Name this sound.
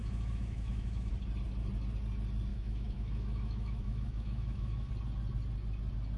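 truck engine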